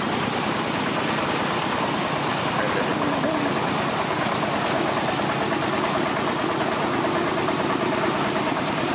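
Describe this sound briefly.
Motorcycle tricycle's engine running steadily with a fast, even chug while it moves through floodwater, over the wash of water churning beneath it.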